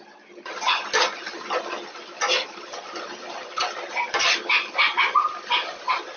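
A steel spoon stirring and scraping grated carrots in a non-stick pan: irregular scrapes and clicks, with a few short squeaks in the middle of the stirring.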